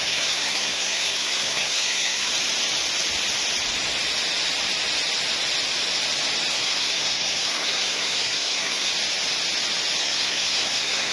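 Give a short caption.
Heavy rain pouring steadily onto leaves and foliage, a dense even hiss that doesn't let up.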